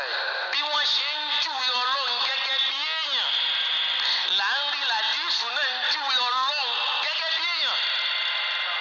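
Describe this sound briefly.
A voice speaking loudly and continuously, thin and tinny as if through a radio or phone line.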